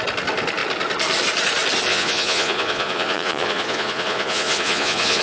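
Fishing reel being cranked steadily, a fast even clatter from its gears, as a hooked fish is reeled in.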